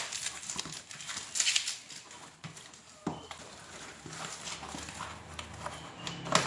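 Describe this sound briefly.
A cardboard shipping box being torn and pulled open by hand, in a series of irregular ripping and scraping rasps of cardboard and packing tape. A low steady hum runs underneath at times.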